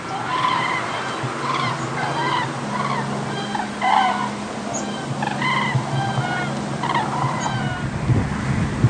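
A flock of common cranes calling in flight: many short, overlapping bugling calls, several a second, that thin out about seven and a half seconds in.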